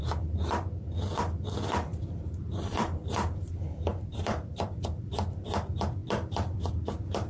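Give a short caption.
Metal palette knife chopping into frozen acrylic paint.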